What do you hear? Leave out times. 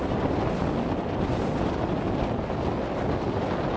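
Wind buffeting the microphone with water rushing along a boat's hull.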